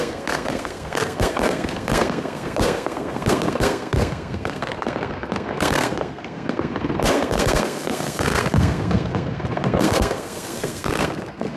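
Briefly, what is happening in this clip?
Evolution Fireworks Dragon Box 3, a 100-shot compound firework cake, firing.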